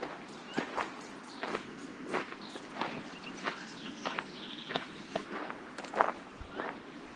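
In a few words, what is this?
footsteps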